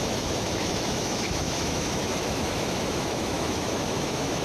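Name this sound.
river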